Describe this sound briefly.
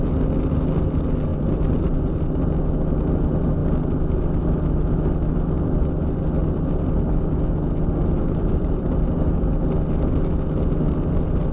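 Weight-shift microlight trike's engine and propeller running steadily in cruising flight, a constant drone with no change in pitch.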